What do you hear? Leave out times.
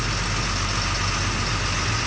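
Tractor diesel engine running steadily.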